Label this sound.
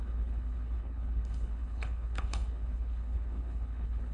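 computer keyboard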